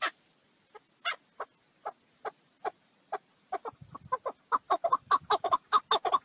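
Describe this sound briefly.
Partridge (keklik) giving rapid, rhythmic chuckling calls in long bouts.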